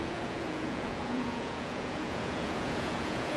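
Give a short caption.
Ocean waves breaking: a steady, even wash of noise.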